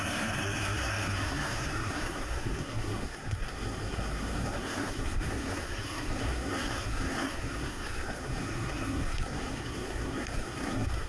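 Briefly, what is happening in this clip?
Off-road motorcycle engine running hard, its pitch rising and falling constantly as the rider works the throttle over rough dirt track. Wind rushes past the helmet-mounted microphone, with sharp knocks and clatter scattered throughout as the bike hits bumps.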